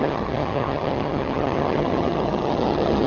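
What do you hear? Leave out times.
Sea surf surging and washing over shoreline rocks close by, with wind rumbling on the microphone.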